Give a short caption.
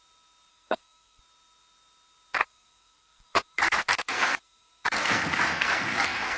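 A few isolated sharp claps.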